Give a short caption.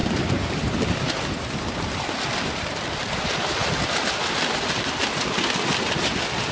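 Wind buffeting the microphone aboard a small sailing keelboat under way, over the steady rush of choppy water along the hull.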